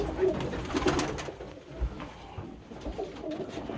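Domestic pigeons cooing in a small wooden loft.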